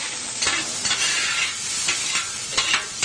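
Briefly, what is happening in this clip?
Chopped onion, carrot and celery sizzling in olive oil in a copper saucepan, with a long-handled spoon scraping and knocking against the pan at irregular moments as they are stirred.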